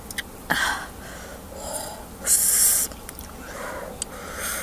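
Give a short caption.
Close-up eating sounds: chewing and wet lip smacks, with several short breathy slurps as noodle soup broth is drunk from a paper cup.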